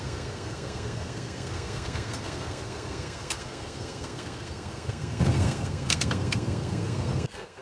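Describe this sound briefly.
Steady engine drone and cabin noise inside a military transport aircraft.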